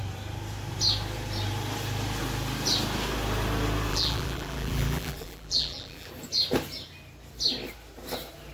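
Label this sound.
bird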